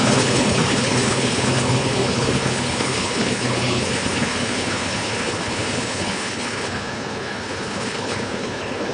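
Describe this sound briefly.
Loaded Union Pacific coal trains climbing a grade: diesel locomotive engines working under load with a steady drone, over the rumble of the loaded coal cars rolling on the rails.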